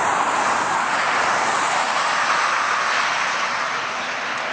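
Highway traffic going by: a steady rush of tyre and engine noise that swells as a car passes about two seconds in.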